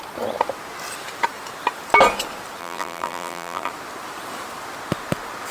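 Cast iron Dutch oven lid, covered in hot briquettes, being worked off with a lid-lifter hook: scattered light clinks and scrapes, and one loud metallic clank a little under two seconds in.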